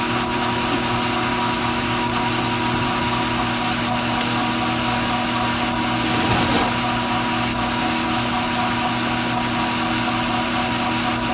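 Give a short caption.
Strauch Mad Batt'r electric drum carder running steadily, its motor giving an even hum with a faint whine.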